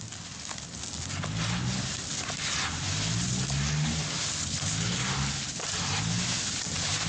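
Gloved hands squeezing and crumbling a damp, gritty charcoal mix: a continuous gritty crunching and rustling, with a low drone coming and going underneath.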